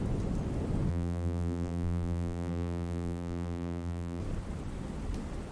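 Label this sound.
rain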